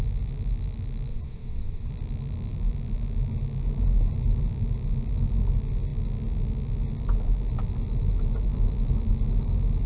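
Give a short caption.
Low, steady rumble of a car's engine and tyres heard from inside the cabin while driving.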